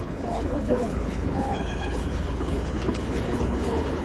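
Busy city street ambience: a steady low rumble of traffic with scattered distant voices.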